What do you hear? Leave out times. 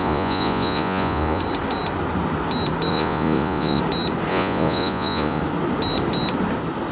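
A DJI Mavic Air 2 remote controller beeping during automatic Return-to-Home.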